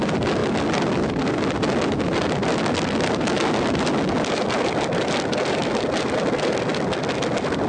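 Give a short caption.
2013 Porsche Boxster's flat-six engine running with wind and road noise, heard from inside the car at steady pace-lap speed. Wind buffets the microphone throughout.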